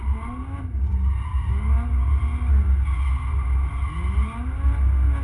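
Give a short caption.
Turbocharged Mercedes OM606 inline-six diesel heard from inside the cabin, revving up and down over and over as the car is drifted, with a heavy low rumble and tyre noise underneath.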